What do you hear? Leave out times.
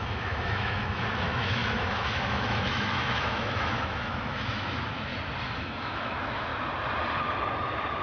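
Jet engines (CFM56-7B) of a Scandinavian Airlines Boeing 737-700 on final approach and landing, a loud continuous noise that swells and falls. The noise grows louder again during the rollout.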